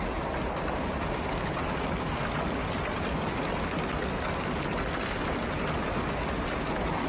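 Heavy hailstorm: hailstones and rain pelting down in a loud, steady clatter of countless small hits.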